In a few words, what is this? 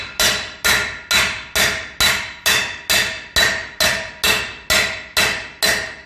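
hammer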